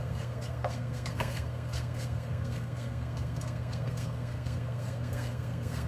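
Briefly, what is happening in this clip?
A wooden spatula stirring and scraping small dried anchovies around a nonstick frying pan.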